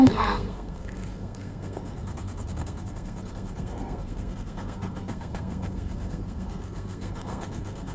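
Red coloured pencil shading on lined notebook paper: faint, rapid, even back-and-forth scratching strokes.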